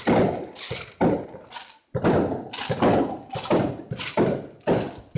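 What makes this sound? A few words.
fireworks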